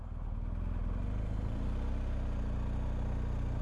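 Motorcycle engine running steadily under way, with road and wind noise; the engine note rises a little about one and a half seconds in as the bike picks up speed.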